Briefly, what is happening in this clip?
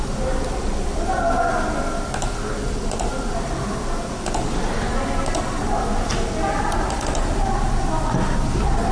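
Scattered clicks of a computer mouse and keyboard, sharp single ticks spread irregularly throughout.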